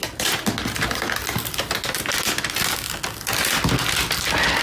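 Thick clear plastic cover film being peeled back off the very tacky glue of a diamond painting canvas: a dense run of irregular crackles and ticks.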